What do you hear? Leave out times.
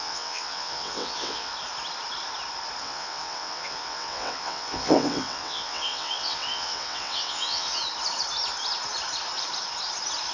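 A few sharp knocks and thumps on a plastic kayak as a landed common carp is handled.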